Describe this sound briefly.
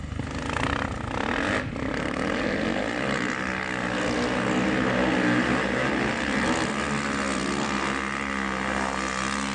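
Snowbike engine, a dirt bike fitted with a snow track kit, revving hard as it ploughs through deep powder.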